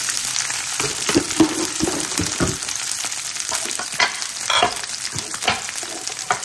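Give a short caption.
Garlic cloves and dried red chillies frying in oil in a stainless steel pan: a steady sizzle with scattered sharp pops and crackles.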